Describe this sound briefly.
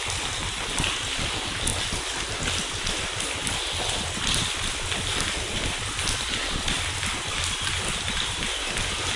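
Airsoft gunfire.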